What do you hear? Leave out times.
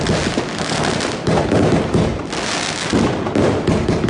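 Fireworks going off in a dense, continuous barrage of rapid bangs and crackles.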